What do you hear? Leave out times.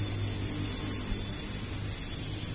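Insects chirping in a steady, evenly repeated high-pitched pulse over a low, steady rumble.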